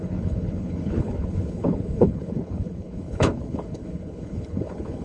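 Fishing boat's engine running steadily with a low hum, and a few short knocks, the loudest about three seconds in.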